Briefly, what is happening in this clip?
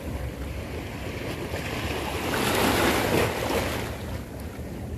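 Small sea waves washing over a rocky shoreline, swelling and easing, with wind rumbling on the microphone.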